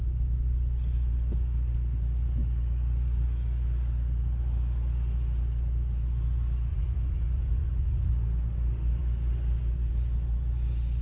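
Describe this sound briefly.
2012–2015 Honda Civic Si's 2.4-litre four-cylinder breathing through a K-Tuned 3-inch cat-back exhaust, heard from inside the cabin.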